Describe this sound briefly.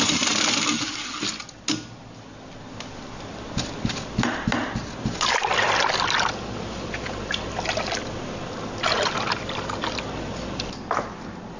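Old corded electric drill turning a long steel rod to mix batter in a metal bowl.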